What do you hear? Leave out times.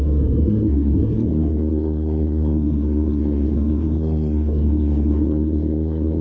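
Polaris RZR Turbo side-by-side's turbocharged engine running steadily while cruising along a dirt trail, heard from the driver's seat.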